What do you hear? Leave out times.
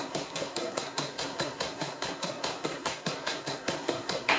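CNY E960 embroidery machine stitching a design, with rapid, even needle strokes.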